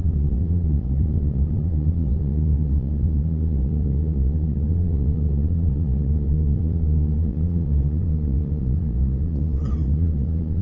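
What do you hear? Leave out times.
Steady cabin noise of an Airbus A320 in flight: a low rumble of engines and airflow.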